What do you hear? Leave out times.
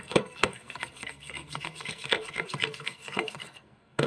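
Wire whisk beating a runny egg, milk, oil and yogurt batter in a plastic container, the wires clicking and scraping against the sides in quick strokes.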